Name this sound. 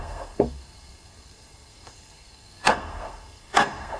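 machete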